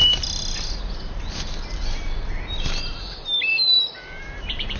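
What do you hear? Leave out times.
Several birds chirping and calling in short, repeated phrases.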